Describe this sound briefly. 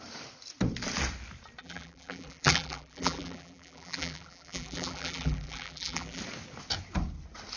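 Metal shovels scraping and striking packed earth and stones while an earthen roof is broken up, with clods and loose dirt falling through into the room below. Irregular scrapes, knocks and clinks follow one another throughout.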